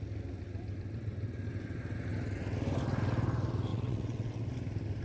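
An engine running steadily with a low, pulsing hum, growing louder about halfway through, then easing back.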